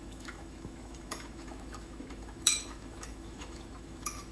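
A metal fork clinking against a porcelain bowl while eating: a few light, scattered clicks, the sharpest with a short ring about two and a half seconds in, over a faint steady hum.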